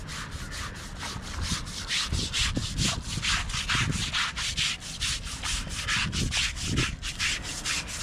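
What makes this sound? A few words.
scrubbing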